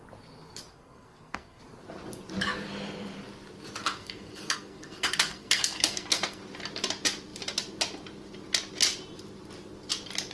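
Spoons clicking and clinking against dishes while eating at a table, a quick irregular patter of sharp clicks that grows busy about two seconds in, over a faint steady hum.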